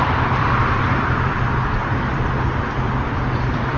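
A small boat's motor running steadily underway, a constant low hum under a rushing hiss.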